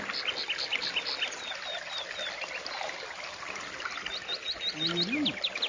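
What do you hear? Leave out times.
Water trickling steadily from a fountain's pipe spouts into a concrete trough, while a bird sings two quick runs of short, high chirps.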